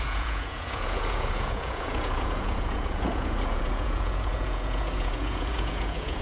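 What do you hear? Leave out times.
Wheel loader's diesel engine running steadily, its note rising and falling as the loader lifts and dumps a bucket into a trailer.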